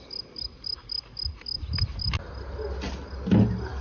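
A cricket chirping in the grass, a high, even pulse about four times a second, which stops a little over two seconds in. Near the end comes a single loud thump.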